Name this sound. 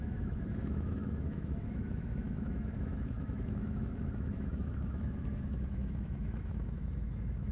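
ATV engine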